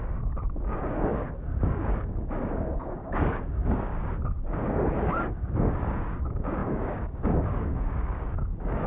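Wind buffeting the microphone of a high-altitude balloon payload falling under its parachute: a loud, gusty rushing rumble with constant surges.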